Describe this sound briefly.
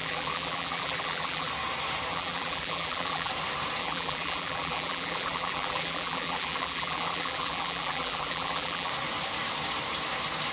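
Whirlpool Supreme belt-drive top-load washer filling: water gushes steadily from the fill inlet into the tub over the clothes.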